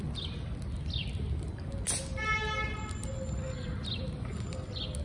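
A small bird calling repeatedly with short falling chirps, about three every two seconds, over a steady low rumble. A single sharp crack about two seconds in is the loudest sound, followed by a brief pitched call.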